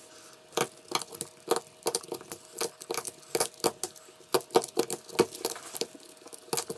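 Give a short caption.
Small hand tools clicking and scraping against a phone's glass and metal frame, many times over.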